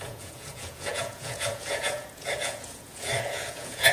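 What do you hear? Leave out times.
Steak knife sawing back and forth through a cooked New York strip steak, the blade rubbing on a wooden cutting board. The strokes are faint and repeated.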